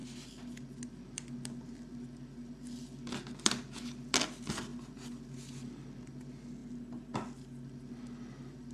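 Small plastic toy parts of a Kinder Surprise Christmas-tree figure being handled and pressed together, with a few sharp clicks, the loudest about three and four seconds in, over a steady low hum.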